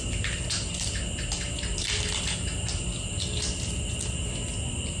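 Shell of a boiled duck egg crackling in small, scattered clicks as it is peeled by hand, with a denser patch about two seconds in and a sharper click near the end, over a steady low room hum.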